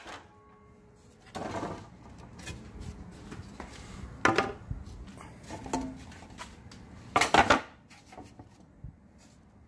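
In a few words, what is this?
miter saw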